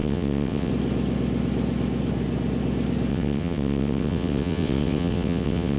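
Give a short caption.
2015 Mustang GT's 5.0 L V8 idling through a catless exhaust (MAK cat deletes with an MBRP Street cat-back), still warming up from a cold start.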